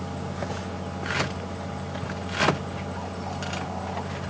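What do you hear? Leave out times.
Young African elephants moving and sparring in dense bush: a few sharp cracks and snaps of wood or tusk.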